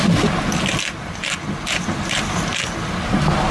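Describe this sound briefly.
Soybean sprouts and mushrooms sizzling in a hot wok.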